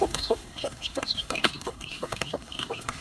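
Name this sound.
chicks and hen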